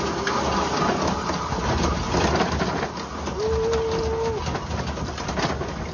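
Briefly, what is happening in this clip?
1960s Electra King electric car driving over rough, cracked asphalt: its electric motor whines, rising as the car picks up speed, under heavy tyre and wind noise and rattling from the body.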